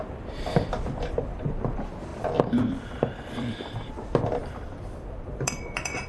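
Scattered light knocks of goods handled on shelves and a wooden counter, with a few ringing glass clinks of bottles, the brightest cluster near the end, over the hiss of an old film soundtrack.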